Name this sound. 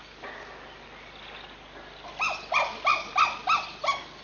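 animal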